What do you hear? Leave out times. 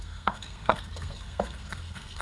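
Cleaver chopping red chilies and garlic on a wooden chopping board: a handful of sharp, irregular knocks, with a metal spoon tapping and scraping.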